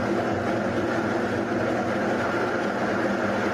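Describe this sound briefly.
Countertop blender running steadily at full speed, chopping tomatoes, onion and pepper in about a cup of water.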